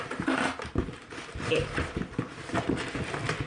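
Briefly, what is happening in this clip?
Cardboard and paper book packaging being handled and opened, with irregular crinkling, rustling and short sharp crackles.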